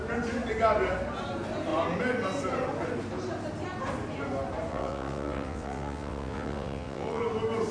Chau. d'Ixelles, Ixelles, Belgique - Underground gallery ambience
A man is collecting money to prevent Noma disease.
Tech Note : Sony PCM-M10 internal microphones.